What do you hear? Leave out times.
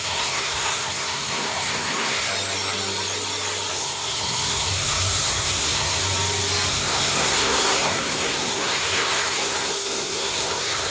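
WLtoys V950 brushless flybarless RC helicopter in flight.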